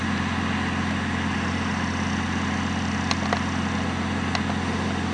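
Steady low mechanical hum, like an engine running at idle, with a few faint clicks about three and four seconds in.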